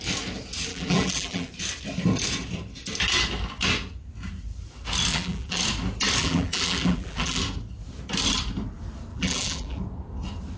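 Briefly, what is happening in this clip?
Socket ratchet wrench clicking in short, irregular runs as nuts are tightened onto bolts through a steel frame, with clinks of steel parts and tools being handled between the runs.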